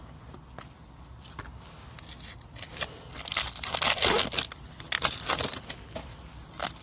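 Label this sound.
card wrapper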